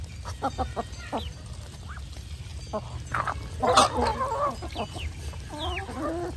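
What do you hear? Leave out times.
Flock of domestic ducks and geese calling while they feed: many short, overlapping calls and occasional honks.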